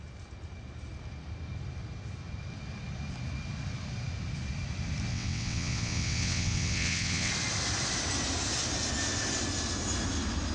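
Widebody jet airliner's engines at takeoff thrust. The sound grows louder over the first six seconds as the aircraft rolls past and lifts off, then holds steady. A thin whine slides slowly down in pitch.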